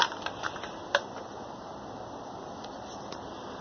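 A few small clicks in the first second or so, then a steady faint hiss of background room noise.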